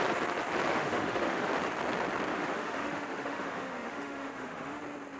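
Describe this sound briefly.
Racing motorcycle engine heard onboard, with a heavy rush of wind noise.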